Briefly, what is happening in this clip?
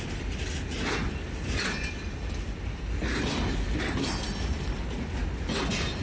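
Freight train of loaded flatcars rolling slowly past.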